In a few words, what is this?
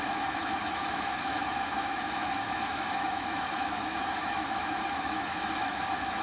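industrial machine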